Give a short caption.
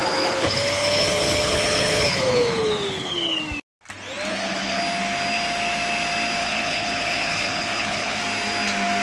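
Vacuum cleaner motors switched on and off in turn.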